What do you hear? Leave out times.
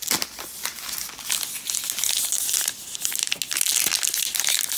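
Foil wrapper of a Donruss Optic basketball card pack crinkling as it is handled and torn open.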